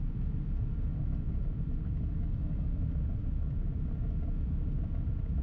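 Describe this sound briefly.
Steady low rumble of a vehicle driving along a city road, heard from on board.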